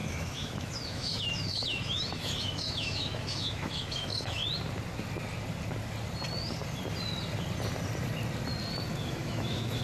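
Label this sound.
bird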